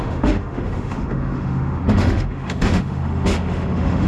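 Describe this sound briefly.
A motor vehicle engine idling with a steady low hum, with several sharp clicks and knocks scattered through it.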